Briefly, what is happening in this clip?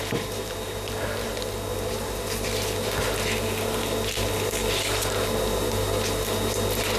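Skewers and beef strips being handled on a plate.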